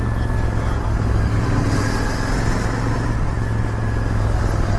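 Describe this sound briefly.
Royal Enfield Interceptor 650's parallel-twin engine running steadily under way, a constant low hum mixed with wind and road noise.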